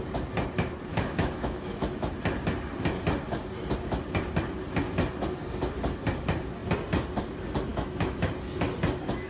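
Tobu 100 series Spacia electric express train running past, its wheels clacking over the rail joints in a steady, rapid rhythm of about three clicks a second over a continuous rumble and a steady hum.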